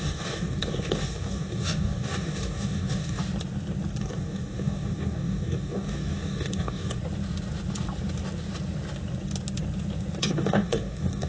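Small tableware sounds during a meal at a wooden table: faint clicks and light handling noise, with two sharp knocks close together near the end. A steady low hum runs underneath.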